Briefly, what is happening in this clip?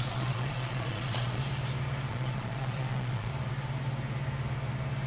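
A steady low mechanical hum, like an idling engine, runs without change.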